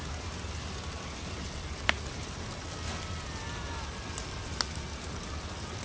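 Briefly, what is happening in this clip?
Steady outdoor background noise.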